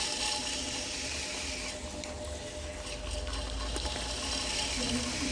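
Electric potter's wheel spinning with a low steady hum and a thin faint whine, while wet clay being centred rubs faintly under the potter's hands; a little louder from about three seconds in.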